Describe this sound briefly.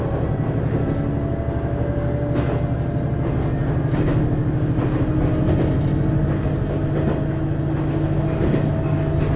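Inside a JR East KiHa 110 diesel railcar under way.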